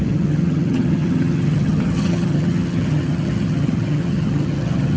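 An engine running steadily at idle: a low, even rumble with a regular pulse.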